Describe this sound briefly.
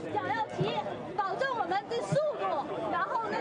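Several people talking at once, overlapping voices throughout with a woman's voice among them.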